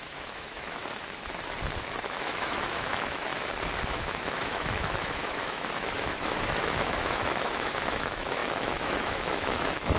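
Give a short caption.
Heavy rain falling on a paved road and roadside grass.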